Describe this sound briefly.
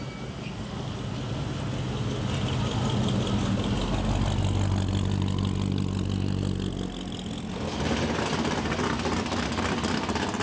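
Loud V8 muscle-car engines running and revving as several cars pull away one after another; the engine note changes abruptly a few times, with a cluster of sharp blasts early on.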